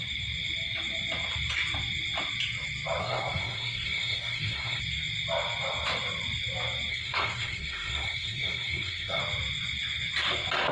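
Steady night chorus of insects, several even, high-pitched trills held at different pitches, with scattered small clicks and clinks of a spoon against a bowl, a few louder ones near the end.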